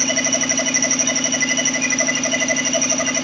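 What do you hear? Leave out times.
5 hp belt-driven air compressor running steadily, with a fast, even pulsing from the pump.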